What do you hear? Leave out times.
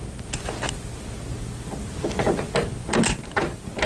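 Foley-performed door-lock sounds: a run of light metallic clicks and rattles as the lock and handle are worked.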